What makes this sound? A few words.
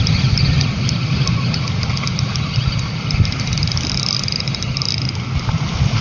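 fishing reel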